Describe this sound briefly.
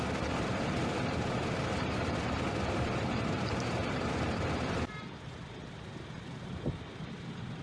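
Roadside traffic noise: vehicle engines running on the highway, heard across several short clips.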